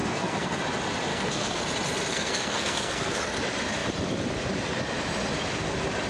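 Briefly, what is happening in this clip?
Freight train of tank cars rolling past at close range: a steady noise of steel wheels on rail, with the clickety-clack of wheels passing over rail joints.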